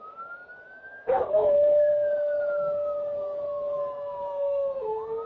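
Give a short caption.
A German Shepherd howls.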